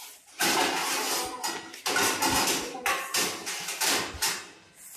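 Hands rubbing and squeezing crumbly maida flour and ghee in a steel bowl: a series of irregular rustling, scraping strokes of flour and fingers against the metal.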